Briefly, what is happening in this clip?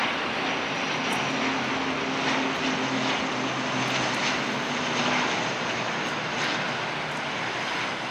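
Dornier 328 turboprop airliner on landing approach.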